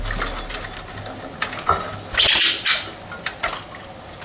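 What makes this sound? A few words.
budgie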